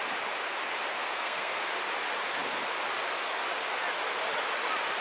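Steady rushing of ocean surf breaking on a beach, with faint crowd voices in it.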